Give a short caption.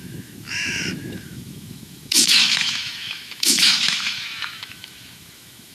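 Two harsh crow caws.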